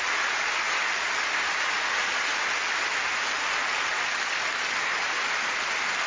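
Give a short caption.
A large concert-hall audience applauding steadily, a dense unbroken patter of many hands clapping.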